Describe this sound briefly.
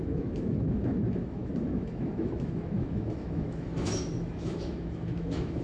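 Siemens Nexas electric train running at speed, heard from inside the carriage: a steady low rumble of wheels on rail with scattered sharp clicks and knocks.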